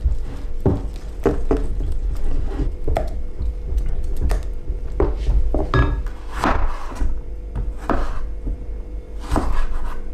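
Wooden spoon beating runny pancake batter in a glass bowl, knocking irregularly against the glass, with a low rumble underneath. Later a knife cuts carrot into strips on a wooden chopping board.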